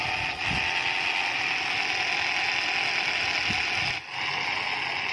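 Small electric motors of a homemade toy plane whirring steadily as they spin its four plastic propellers, with a brief drop a little after four seconds in.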